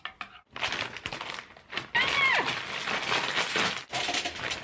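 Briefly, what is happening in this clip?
A metal spoon clinks against a glass bowl a few times.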